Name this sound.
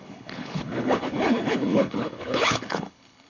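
handling noise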